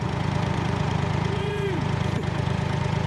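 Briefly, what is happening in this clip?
Narrowboat diesel engine running steadily, with a regular chugging beat.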